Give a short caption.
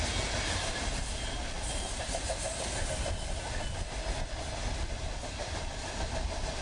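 A freight train's open gondola wagons rolling past close by: a steady rumble with the wheels clattering over the rail joints.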